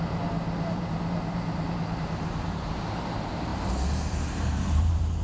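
Steady drone of an idling vehicle engine over road traffic noise. From about four seconds in, a deeper rumble with a hiss swells for a second or so, as of a heavier vehicle going by.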